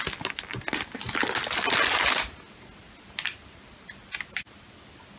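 Thin plastic bag of fresh moringa leaves crinkling and rustling as it is handled, for about two and a half seconds, followed by a few light clicks.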